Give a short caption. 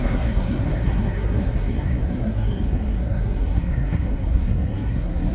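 BNSF double-stack intermodal freight train rolling past: a steady, loud rumble of steel wheels on rail from the container well cars.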